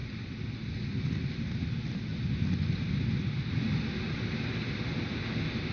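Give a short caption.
Launch-pad ambience during the final countdown: a steady low rumble of wind on the outdoor microphone that grows slowly louder.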